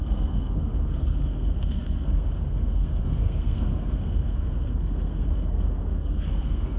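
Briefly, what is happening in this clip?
Steady low rumble of wind buffeting the microphone outdoors, with faint small ticks scattered high above it.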